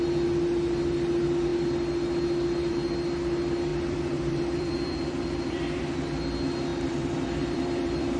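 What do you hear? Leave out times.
Heavy-duty Hankook CNC lathe running steadily.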